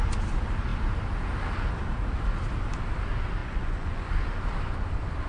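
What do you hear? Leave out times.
Steady low rumble of a moving car: engine and road noise.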